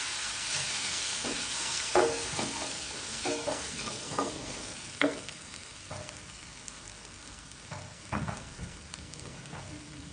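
Onions and ground spices sizzling in hot oil in a nonstick wok while a wooden spatula stirs and scrapes them around, with a few knocks of the spatula on the pan. The sizzle dies down over the second half once the stirring stops.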